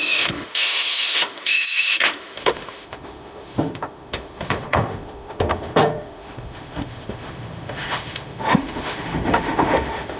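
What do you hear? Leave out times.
Electrical wires and a steel fish tape being pulled through metal conduit fittings, heard as scraping and rustling with scattered clicks.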